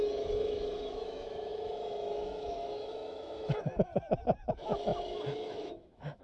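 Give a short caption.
Harbor Freight 2500 lb 12-volt electric winch on a truck crane running under load with a steady whine as it hoists a log.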